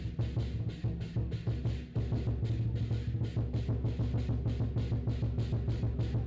No., Alley, Lane, Section, Zhongyang N. Rd., Beitou Dist., Taipei - Traditional temple ceremony
In front of the temple, Traditional temple activities, Percussion and performing rituals, Crowd cheers, Binaural recordings, Sony PCM D50 + Soundman OKM II